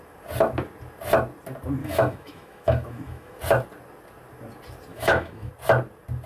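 Kitchen knife chopping a small Korean radish on a wooden cutting board: eight sharp chops of the blade through the radish onto the board, with a short pause midway.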